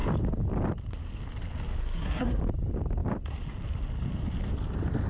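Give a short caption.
Wind buffeting the microphone of a mountain bike rider's action camera during a fast descent of a dirt trail, surging and easing. The tyres and bike rumble and rattle over the dirt underneath.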